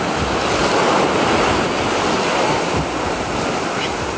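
Ocean surf washing on the beach, a steady rushing noise, with wind buffeting the microphone.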